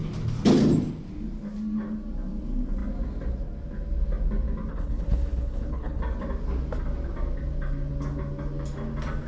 Aufzug im Rathaus Neukölln, bis zu 6. Stock und zurück